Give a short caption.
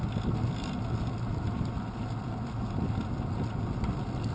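Steady low wind and road noise on a handlebar-mounted GoPro as a bicycle rolls along a paved path, with a few faint clicks.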